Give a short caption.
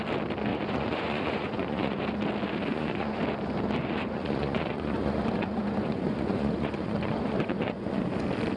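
Wind rushing over the microphone of a camera on a moving motorcycle, over the steady hum of its engine.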